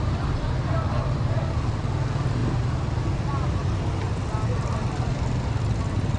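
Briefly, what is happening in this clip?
Busy street ambience: a steady low engine drone of motor traffic, with voices of passers-by in the background.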